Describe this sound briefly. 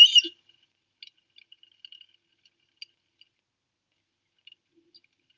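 Ospreys calling at the nest.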